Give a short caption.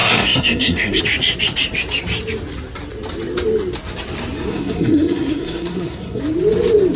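Buchón Gaditano pouter pigeon cooing over and over, one rising-and-falling coo after another, while it bows with its crop inflated.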